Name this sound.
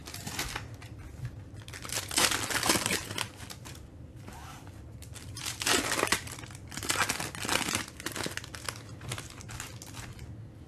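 card pack wrapper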